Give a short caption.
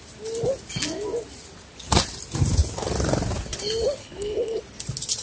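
A dove feeding at a seed tray, with faint scattered pecking clicks.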